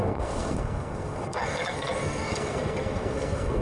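Steady low engine rumble, with a sharp click about half a second in and light clicking and rattling in the middle, as jumper clamps are worked onto the scooter's battery after it failed to start.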